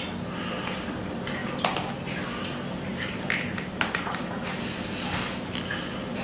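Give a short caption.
Sharp metal clicks and light taps as a steel barrel band is worked along the barrel of an M91/30 Mosin Nagant rifle, its retaining spring held down, a handful of times spread through, over a steady low hum.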